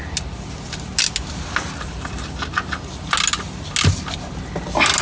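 Socket ratchet clicking and clinking in short, irregular bursts as it runs a drain plug back into the Kubota L3200 tractor's oil pan. One louder metallic clunk comes a little past the middle, and a quick run of ratchet clicks follows near the end.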